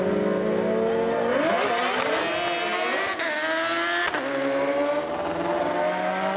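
Drag-racing motorcycles held at high revs on the start line, then launching about one and a half seconds in and accelerating hard down the strip. The engine pitch climbs, drops briefly at each upshift about a second apart, and climbs again.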